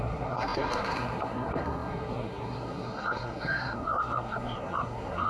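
A string of short whistled notes, about seven in the last three seconds, with fainter higher chirps, over a steady low hum.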